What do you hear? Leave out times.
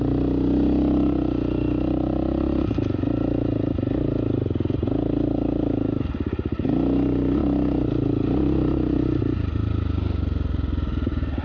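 2018 KTM 350 XC-F dirt bike's single-cylinder four-stroke engine running under load while riding up a rocky dirt track, the throttle chopped briefly several times.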